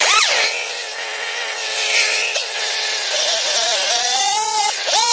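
Stihl chainsaw engine catching abruptly and running, then revved up so that its pitch climbs from about three seconds in, with a brief dip and recovery near the end.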